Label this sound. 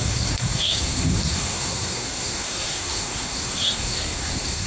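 insect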